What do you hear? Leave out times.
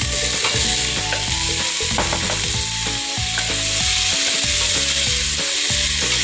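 Sliced leeks sautéing in hot oil in a stainless steel stockpot, a steady sizzle, stirred with a wooden spatula.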